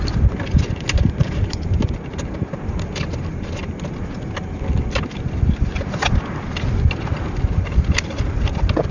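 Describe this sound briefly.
Hard plastic display-base parts of a Perfect Grade Gundam model kit being handled and turned over, giving irregular clicks and knocks over a low handling rumble.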